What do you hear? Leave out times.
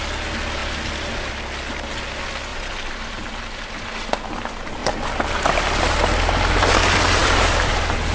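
Camper van tyres crunching slowly over a rough gravel and dirt forest track, over a steady low engine rumble, with a few sharp knocks from the rough surface.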